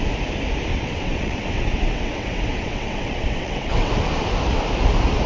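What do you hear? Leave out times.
Steady rush of river water pouring over a low-head dam, an even roar of spilling water.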